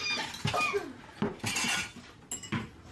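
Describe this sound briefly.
Hard objects clattering and clinking together in an irregular run of sharp knocks.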